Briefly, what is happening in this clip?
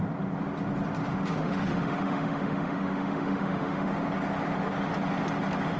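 Heavy truck diesel engine running steadily at idle.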